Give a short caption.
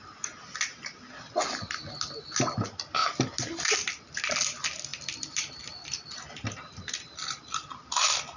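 Crisp, hollow pani puri shells crunching as they are bitten and chewed, in several bursts of crackly crunches with quieter chewing between.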